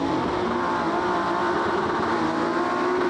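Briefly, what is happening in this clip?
Four-wheel-drive competition truck's engine revving hard.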